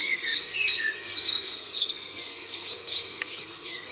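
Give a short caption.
Many small birds chirping and singing without a break: a dense chatter of quick high chirps and short sweeping notes, over a faint steady low hum.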